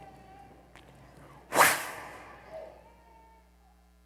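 A single loud, sharp whip-like crack about two seconds in, a mimicked lash of a scourge, echoing through the church for about a second before dying away.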